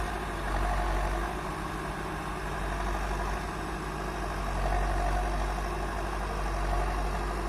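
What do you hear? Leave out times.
Diesel engines of a Swaraj 744 FE tractor and a Bull backhoe loader running at idle: a steady low rumble with slight swells in level.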